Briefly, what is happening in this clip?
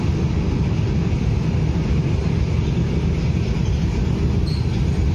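Freight train of open steel box wagons passing close by at speed. The wheels and wagons on the rails give a loud, steady rumble that stays even throughout.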